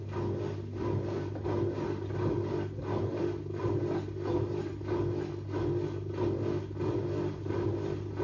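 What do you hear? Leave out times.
Fisher & Paykel WL8060P1 top-loading washing machine starting up abruptly from quiet and running with a steady motor hum.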